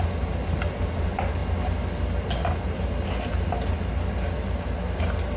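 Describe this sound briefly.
Scattered light metallic clicks and taps as bolts and a cover are handled and fitted on a small ATV engine, over a steady low background hum.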